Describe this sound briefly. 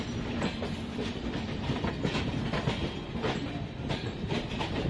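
Passenger train coaches rolling by close at speed, wheels clattering steadily over the rail joints with a continuous rumble.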